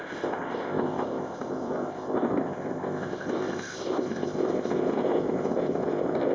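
Gusty wind buffeting the microphone, getting louder through the second half. Under it is the faint drone of a large model plane's DLE 111 twin-cylinder two-stroke petrol engine as the plane comes in to land.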